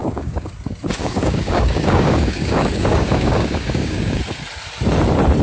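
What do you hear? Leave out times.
City bus engine running at a stop, a low uneven rumble.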